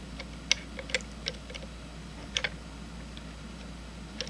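Small adjustable crescent wrench clicking against the metal condensing-lens mount of a slit lamp as it is fitted and turned: several sharp, irregular metallic ticks, the loudest about a second in and a quick pair near the middle, over a low steady hum.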